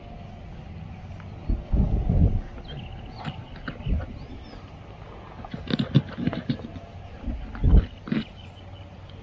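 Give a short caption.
Knife scraping scales off a fish held on a plastic board: irregular short scrapes and clicks, with a few dull thumps from handling the fish and board.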